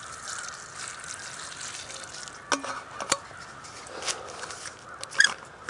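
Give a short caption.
A stick stirring and scraping through wet, charred coals in a stone fire ring.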